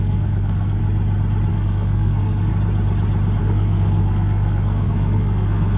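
Zlin Z-142C's piston engine and propeller running steadily at low power while the plane taxis, heard from inside the cockpit as a loud, even drone with a deep hum.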